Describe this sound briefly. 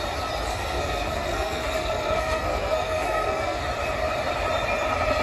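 Freight train of sliding-wall wagons rolling past, a steady low rumble with a sustained high squeal from the wheels.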